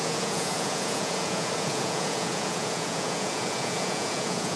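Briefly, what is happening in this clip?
Cabin noise inside a Cessna 208B Caravan through final approach, touchdown and rollout.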